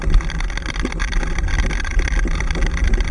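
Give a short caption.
Wind buffeting the microphone of a camera on a dog-pulled dryland rig moving fast over a dirt trail, with the rumble and rattle of the rig's wheels on the ground. It is a loud, steady low rumble that jolts unevenly with the bumps.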